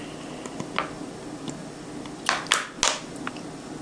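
Plastic water bottle clicking sharply as it is squeezed and released over a bowl of raw eggs to suck up a yolk: one click about half a second in, then three close together a little past the middle.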